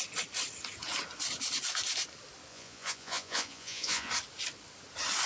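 A paintbrush brushing and scratching across paper in short, irregular strokes, faint, with a longer rasp near the end.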